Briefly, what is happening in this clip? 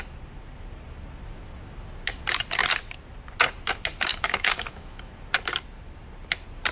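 An irregular series of sharp clicks and ticks, some singly and some in quick clusters, over a faint steady background.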